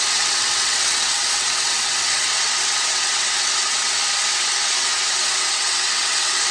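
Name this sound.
angle grinder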